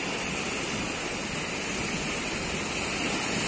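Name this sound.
ocean waves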